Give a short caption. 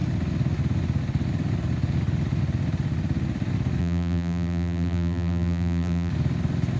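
A steady, low engine drone, as of an engine idling, with a few faint clicks over it.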